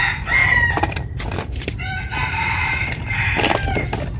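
A rooster crowing in two calls, with a sharp click about three and a half seconds in, the loudest moment, and a few softer clicks.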